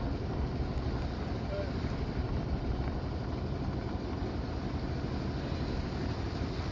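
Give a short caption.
A small wooden boat's engine running steadily while under way, with water washing past the hull.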